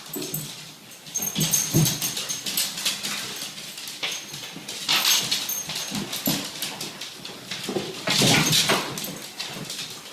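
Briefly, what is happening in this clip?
Dogs, a Yorkshire terrier and a white bully, playing on a hard laminate floor: claws clicking and scrabbling, with the dogs' own short vocal sounds and a few louder breathy bursts.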